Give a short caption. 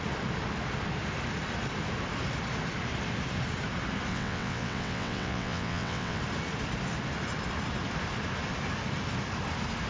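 Long rake of Eaos open freight wagons rolling past, a steady rumble of wheels on rail.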